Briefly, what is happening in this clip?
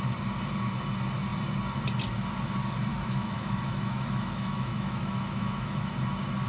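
Steady mechanical hum, like a small fan or motor running, with a few faint ticks.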